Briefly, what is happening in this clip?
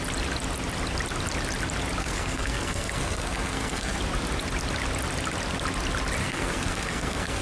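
Shallow rocky mountain stream flowing and splashing over stones in a steady, unbroken babble of water.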